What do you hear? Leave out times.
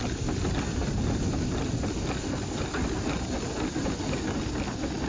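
Steam traction engine under way: its exhaust chuffs in even, rapid beats over a constant steam hiss.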